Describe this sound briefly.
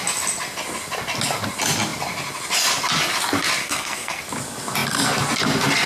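Two dogs, a small Maltese and a Golden Retriever, playing: scattered short breathy and scuffling noises.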